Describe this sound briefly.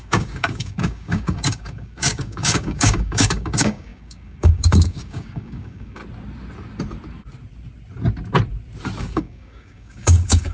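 Socket ratchet clicking in quick runs as the last subwoofer mounting screw is turned out, with knocks against the plastic trim.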